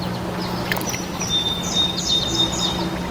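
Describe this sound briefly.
Small ripples lapping faintly against rocks and the sandy edge of a lake.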